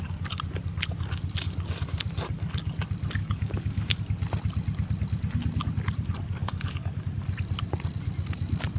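A small engine running steadily, a low even pulse of about ten beats a second, under the wet clicks and smacks of someone chewing roast chicken.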